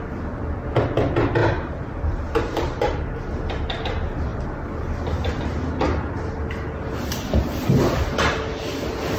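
A motorized roller shade lowering, its motor giving a faint steady hum. Light clicks and knocks are scattered through it, with the loudest clusters about a second in and again about seven and a half seconds in.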